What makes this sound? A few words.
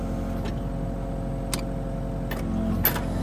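post driver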